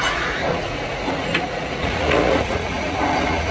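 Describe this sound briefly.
Metalworking machine running with a steady low hum, and a few sharp metal clinks as steel rotor blanks are handled on its rotary table.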